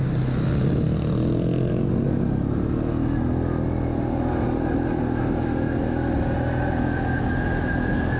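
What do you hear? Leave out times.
ATV engine running under way on a dirt trail, heard from onboard.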